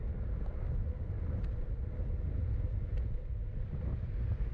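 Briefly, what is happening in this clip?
Wind buffeting the microphone of an action camera on a moving bicycle: a loud, steady low rumble with tyre noise on asphalt and a few faint clicks.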